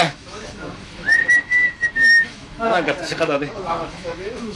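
A person whistling: a held, nearly level note that slides up into pitch about a second in and lasts about a second, with a brief break, and a second whistled note starting at the very end. Short stretches of a man's voice come before and between the whistles.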